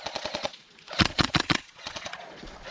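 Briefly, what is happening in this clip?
Airsoft guns firing in rapid bursts of sharp pops.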